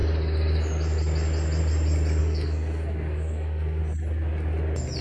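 Light propeller aircraft's engine droning steadily, with birds chirping over it; a quick run of high repeated chirps comes in the first half.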